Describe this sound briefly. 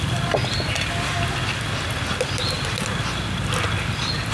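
Hands rubbing a spice marinade into the skin of a whole raw chicken: irregular wet squelches, light slaps and clicks, over a steady low hum.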